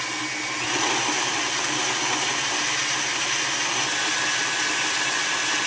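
Electric stand mixer running with a dough hook through a small, stiff batch of flour, sugar, butter and egg-yolk dough. About a second in it steps up to a higher speed and runs louder, with a high whine added.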